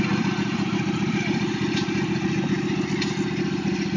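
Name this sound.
tractor engine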